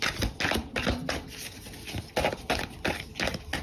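A deck of tarot cards being handled and shuffled by hand: irregular sharp clicks and slaps of card against card, with a short lull in the middle.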